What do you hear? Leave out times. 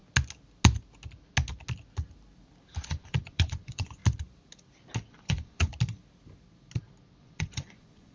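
Typing on a computer keyboard.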